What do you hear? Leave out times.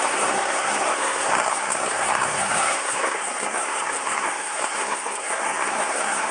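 Gyrocopter descending in autorotation with its engine throttled back: a steady rush of airflow and rotor noise with an engine drone underneath.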